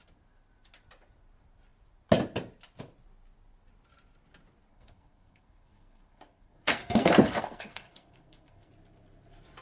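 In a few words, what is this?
knocks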